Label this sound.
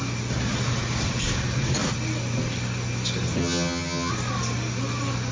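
knock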